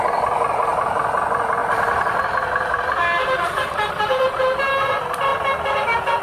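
Truck engine sound running steadily. From about two and a half seconds in, a multi-tone horn sounds over it in a string of short notes that step up and down in pitch.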